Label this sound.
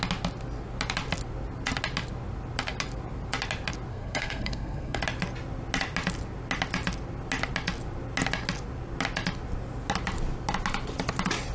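nail tapping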